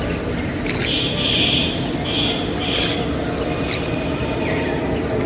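Boat moving slowly through water among floating plants, a steady low rumble of water against the hull. About one to three seconds in come three short high calls, an animal or bird.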